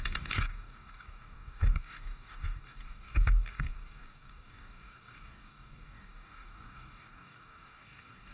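Knocks and rustling of an action camera being handled, with wind on its microphone: a brief noisy scuffle at the start, heavy knocks about one and a half and three seconds in, then a faint steady hiss.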